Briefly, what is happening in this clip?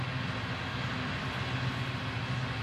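Coal hopper cars of a BNSF freight train rolling past.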